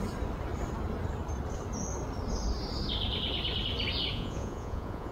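A bird call over steady outdoor background noise. About one and a half seconds in, a high note slides down, then runs into a rapid trill that lasts about a second and stops.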